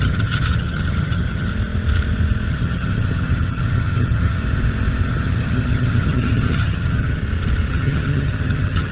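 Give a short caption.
CSC RX4 motorcycle riding on an open road: heavy wind rush over the camera microphone, with the engine note running underneath.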